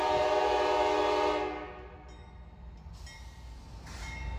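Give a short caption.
Nathan K5LA five-chime horn on an approaching Norfolk Southern GE diesel locomotive sounding for a grade crossing.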